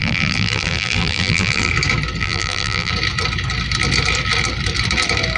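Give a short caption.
Light rain falling outdoors.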